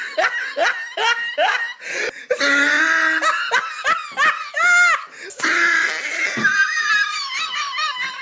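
Hearty human laughter in quick repeated bursts, with a high squeaky note about five seconds in.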